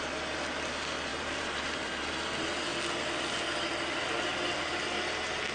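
Boat-lifting crane's motor running steadily while it holds a sailboat up in its straps: a constant low hum with mechanical noise over it, cutting off just before the end.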